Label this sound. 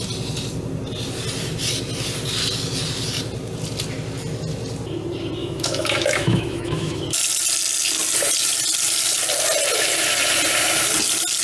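water tap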